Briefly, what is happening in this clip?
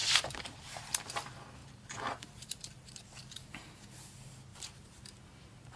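Paper and plastic handling at a desk: light taps and clicks with a few short rustles.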